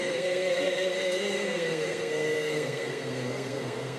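A man's voice chanting over a microphone: long held notes that waver slowly in pitch, with no breaks for words, and a steady high tone underneath.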